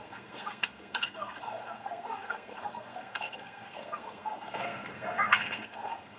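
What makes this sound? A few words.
cutlery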